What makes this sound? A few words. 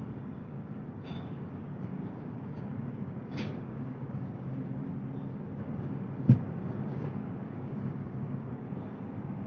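handling noise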